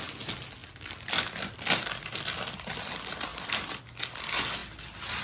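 Clear plastic packet crinkling and rustling as a packed cotton suit is handled and pulled out of it, with a few louder crackles.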